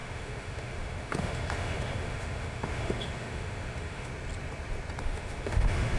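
Four-day-old Eastern wild turkey poults moving about, with scattered light taps and scratches and a couple of brief, faint high peeps over a steady hiss. A dull low thump comes about five and a half seconds in.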